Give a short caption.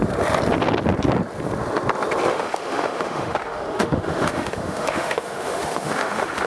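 Skateboard wheels rolling on rough concrete, with repeated sharp clacks of the board popping and landing.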